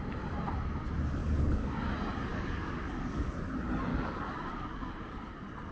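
Street traffic noise: a vehicle passing, its rumble swelling in the middle and fading toward the end.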